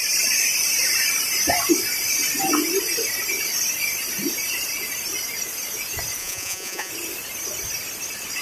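Steady, high-pitched shrilling of a cicada chorus, growing gradually fainter.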